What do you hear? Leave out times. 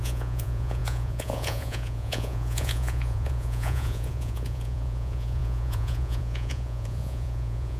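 Handling noise as blue painter's tape is laid and smoothed by hand onto a bare circuit board: scattered light taps, clicks and short rustles.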